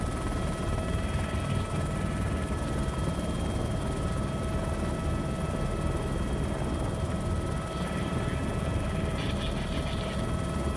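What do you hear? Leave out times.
Helicopter heard from inside its cabin in flight: loud, steady engine and rotor noise with a constant high whine over it.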